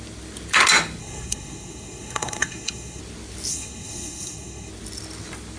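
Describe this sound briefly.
Hard plastic slime containers being handled and opened: scattered clicks, taps and snaps of plastic lids and tubs, with a few brief scrapes.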